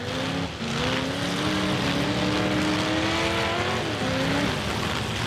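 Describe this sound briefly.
Several full-size demolition derby cars' engines revving hard, their pitch rising and falling again and again, over a steady din of engines and tyres. Short knocks and crunches of metal hitting metal come throughout as the cars collide.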